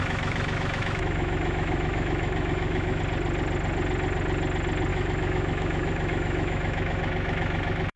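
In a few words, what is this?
tractor engine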